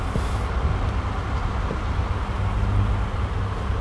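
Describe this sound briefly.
Steady low background rumble with a light hiss and no speech.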